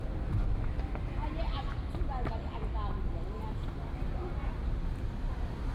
Jinghua Park, Datong Dist., Taipei City - in the Park
in the Park, Traffic sound, sound of birds, Child